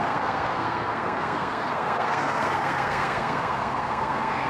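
Steady freeway traffic noise: the tyres and engines of passing cars and trucks making a continuous rushing hum.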